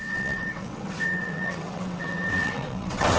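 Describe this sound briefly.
Tram door-closing warning.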